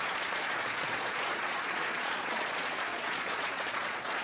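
Theatre audience applauding, a steady, unbroken clapping throughout.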